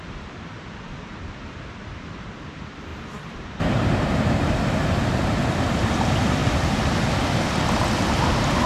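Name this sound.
river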